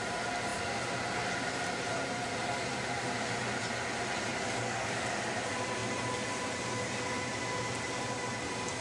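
Electric locomotive-hauled InterCity train running along the platform: a steady rumble of the train with a steady high whine over it.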